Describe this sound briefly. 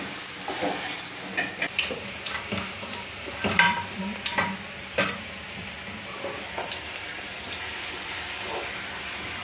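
Puris deep-frying in hot oil: a steady sizzle, with a few light knocks of a utensil against the pan.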